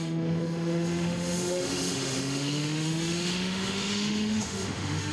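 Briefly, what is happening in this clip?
Subaru Justy AWD hatchback's engine driven hard on a circuit: its note climbs again and again, dropping back between climbs as the driver shifts or lifts for the corners.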